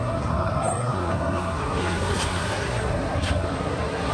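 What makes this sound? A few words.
outdoor ambience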